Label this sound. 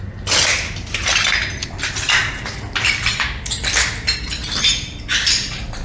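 footsteps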